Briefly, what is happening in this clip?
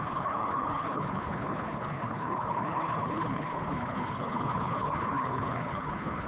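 Steady diesel engine sound from a sound-fitted OO gauge model Class 37 locomotive, heard over the chatter of a crowd in an exhibition hall.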